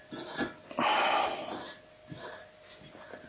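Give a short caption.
Stainless steel Edison 40 screw cap of a 250-watt mercury vapour bulb being screwed into a ceramic E40 lamp holder: a series of short, faint scraping rasps.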